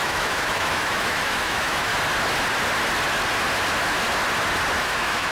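Audience applauding in a hall, a dense, steady clapping that cuts off suddenly near the end.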